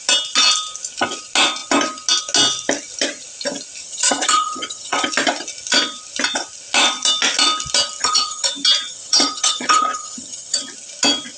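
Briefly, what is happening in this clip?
Metal spatula stirring and scraping garlic cloves around a steel pan.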